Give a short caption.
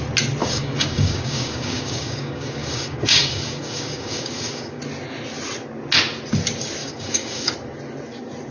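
Wooden rolling pin rolling out a thin disc of dough on a stone countertop.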